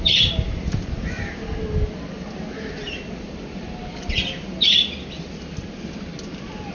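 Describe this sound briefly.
Young roosters clucking and calling.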